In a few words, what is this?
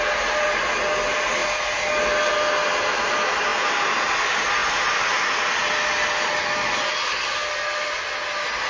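heat gun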